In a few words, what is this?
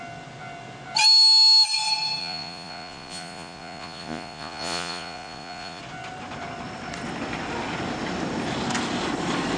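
electric locomotive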